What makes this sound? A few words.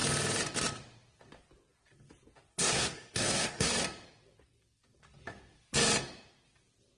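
impact wrench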